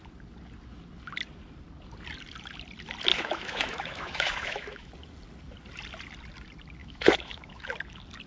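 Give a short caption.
Shallow sea water sloshing and lapping in uneven surges.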